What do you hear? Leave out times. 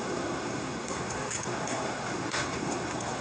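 Domestic cat crunching dry kibble from a bowl.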